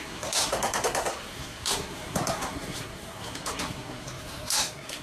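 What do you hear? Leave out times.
Hand crimping tool snapping shut on metal corner bead fitted to plasterboard, fixing the bead to the board edge.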